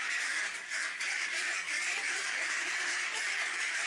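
A large flock of mallards quacking all at once, many calls overlapping into one continuous din.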